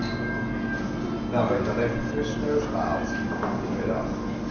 Flugplatz Helgoland (HGL), Düne, Helgoland, Deutschland - flughafenrestaurant helgoland
flughafenrestaurant helgoland, düne 13, 27498 helgoland